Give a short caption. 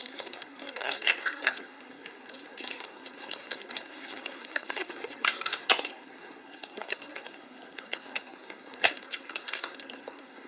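Silicone spatula stirring and folding thick kabocha squash cheesecake batter in a glass bowl: irregular wet squelches and scrapes, with sharp clicks and a few knocks as the spatula meets the glass.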